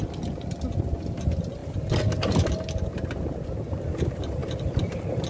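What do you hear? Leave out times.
Golf cart driving along a paved cart path: a steady low rumble with a thin whine that slowly drops in pitch, and light rattling and clicking from the cart's body.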